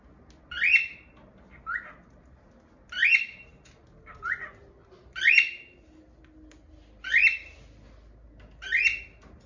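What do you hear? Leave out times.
A cockatiel calling over and over.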